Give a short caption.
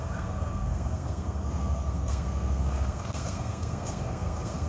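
Pickup truck engine idling, a steady low rumble.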